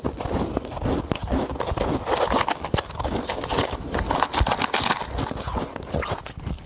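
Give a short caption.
Close-miked chewing of powdery freezer frost: dense, continuous crunching and crackling.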